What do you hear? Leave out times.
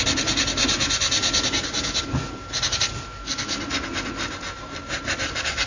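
Felt-tip marker nib rubbing on tan sketchbook paper in stretches of back-and-forth colouring strokes, with short pauses between. The sound is faint, with a thin steady whine underneath.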